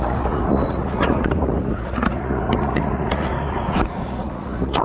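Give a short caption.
Wind on the microphone and water sloshing around a kayak.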